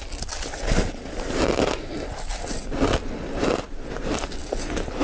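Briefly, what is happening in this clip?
Close-up crunching of purple block ice coated in matcha milk powder being bitten and chewed in big bites.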